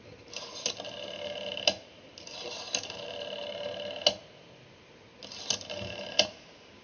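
A rotary telephone dial being dialed. The handset is lifted with a click at the start, then come three digits, each a whirr of one to two seconds as the dial runs back, ending in a sharp click. This sends the number as dial pulses.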